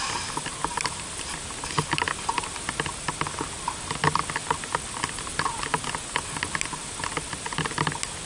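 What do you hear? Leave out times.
Tennis ball being struck by rackets and bouncing on the clay court during a rally.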